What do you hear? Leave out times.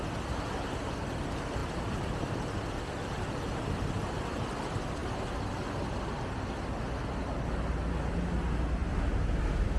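Steady low rumble of a lake passenger ship under way, with water rushing along the hull in its churning wake.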